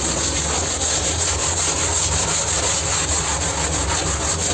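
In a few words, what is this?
scrubbing brush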